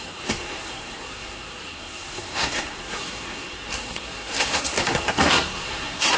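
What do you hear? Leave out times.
Travel trailer's wooden interior door being opened: a few light clicks.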